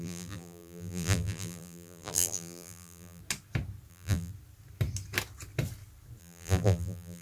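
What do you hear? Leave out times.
Handling noise from an iPhone 6 and a plastic suction cup worked in nitrile-gloved hands: a dozen or so irregular small clicks and taps over a low hum.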